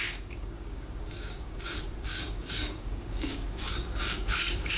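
Double-edge safety razor (Focus Tritok Concave, Gillette 7 O'Clock Super Platinum blade) scraping through beard stubble under shaving lather in a quick series of short strokes, about three a second, that become clearer after the first second.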